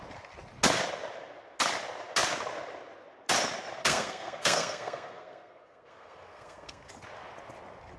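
Six gunshots from a 3-gun competitor's firearm in under four seconds: one shot, then two about half a second apart, then three more at a similar pace, each ringing out and fading.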